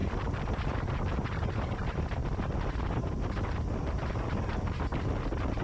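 Wind buffeting the microphone on a fast-moving motorboat, mixed with the steady rush of its churning wake and engine.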